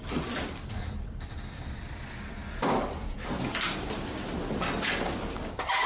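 Irregular knocks and thuds on wood with scraping and rustling between them, the loudest a sudden bang about three seconds in.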